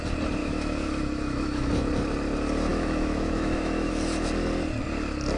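Single-cylinder four-stroke engine of a 2020 Honda CRF250F dirt bike running at steady revs under load as it climbs a steep, rocky uphill trail.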